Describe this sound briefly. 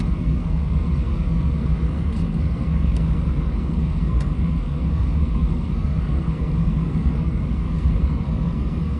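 Airbus A320 cabin noise while taxiing: the steady low rumble of the engines at taxi power and the airframe rolling over the taxiway, heard inside the cabin.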